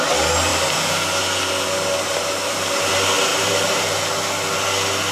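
A vehicle's electric motor running steadily for about six seconds, with a low hum under a higher whir, fading out near the end.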